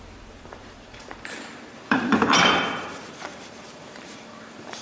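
A brief metallic clatter of small metal parts being handled, starting about two seconds in and dying away within a second, over quiet workshop background.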